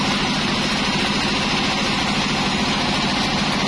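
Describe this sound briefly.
Sawmill machinery running steadily with no cutting load: an even motor hum.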